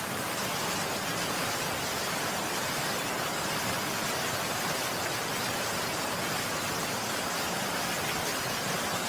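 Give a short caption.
Steady hiss of heavy rain, with no thunder or other events.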